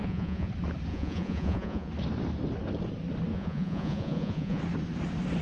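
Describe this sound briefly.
Strong wind blasting across the microphone on the deck of a small sailing yacht in heavy seas, with waves rushing and breaking along the hull. The noise is loud and steady.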